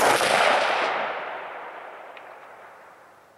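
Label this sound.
gunshot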